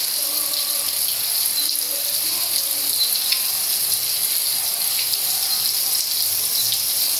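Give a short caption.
Steady rain falling: a continuous even hiss, with scattered nearer drops ticking now and then.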